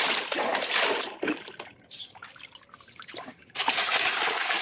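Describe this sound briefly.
Water splashing and sloshing as plastic toy trucks are washed by hand in shallow muddy water. It comes in two spells.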